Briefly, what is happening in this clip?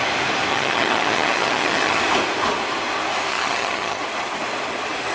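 JR Shikoku diesel railcar rumbling as it moves along the station track.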